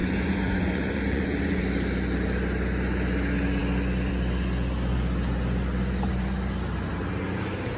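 An engine running steadily at a constant speed: a low, even drone that holds its pitch, with a slight dip near the end.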